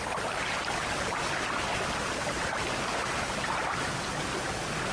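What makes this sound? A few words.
water lapping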